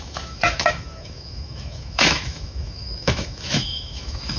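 About five sharp knocks and chops at a clump of young bamboo shoots, the loudest about two seconds in, as the shoots are knocked to shake off ants. A faint, steady high tone comes in partway through.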